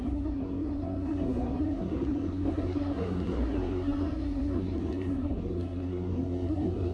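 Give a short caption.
John Deere 350G excavator's diesel engine running steadily under working load, heard from inside the cab. Faint whines rise and fall over the engine hum as the boom and bucket move dirt.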